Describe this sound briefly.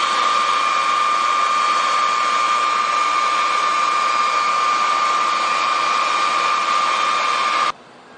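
B-52 bomber's jet engines running with a steady high whine over a rushing hiss.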